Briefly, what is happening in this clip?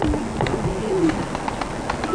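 Doves cooing: a repeated run of short, low, rising-and-falling notes, with a few light clicks among them.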